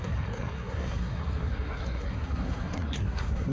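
Steady outdoor background noise, a low rumble with an even hiss, with a few faint clicks.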